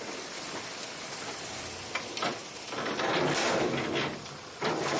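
Loose soil and rock sliding and tumbling, with a loud rushing crash about halfway through and a shorter one near the end.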